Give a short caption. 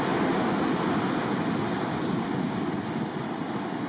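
Ocean surf breaking and washing up a sandy beach, a continuous rush of water noise that swells and eases slowly.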